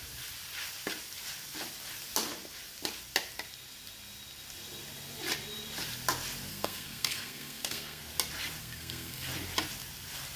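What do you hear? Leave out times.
Metal spatula scraping and clacking against a metal wok as frog meat and turmeric shoots are stir-fried, over a steady sizzle.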